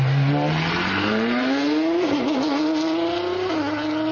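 Apollo Project EVO hypercar's V12 engine accelerating hard as the car pulls away, its revs climbing steadily, wavering briefly about two seconds in, then climbing again with a short dip near the end.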